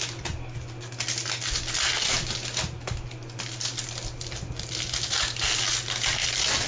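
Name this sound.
card pack wrapper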